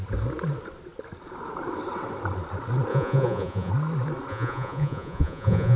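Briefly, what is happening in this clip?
A man's voice humming a tune without words, low-pitched and swooping up and down in glides.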